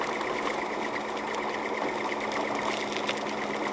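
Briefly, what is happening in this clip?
Car engine and road noise inside the cabin while driving on a snow-covered road: a steady, unchanging hum with scattered light clicks.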